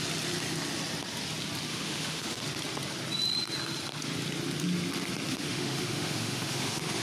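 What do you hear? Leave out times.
Rain falling through forest leaves: an irregular patter of drops over a steady hiss.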